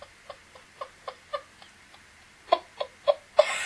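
A woman's stifled laughter behind a hand held over her mouth: short, muffled giggles about four a second, thinning out midway, then louder again, ending in a breathy rush of air.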